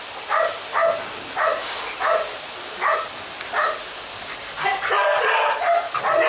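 Rottweilers barking: short single barks spaced about half a second to a second apart, then louder, rapid barking from about four and a half seconds in.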